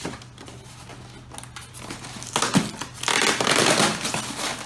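Packaging handled by hand during an unboxing: plastic wrapping and the foam tray crinkling and rustling in a burst of about two seconds that starts about two and a half seconds in.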